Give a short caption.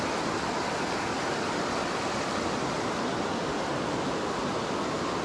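Mountain trout stream rushing over rapids and boulders close by, a steady full rush of whitewater.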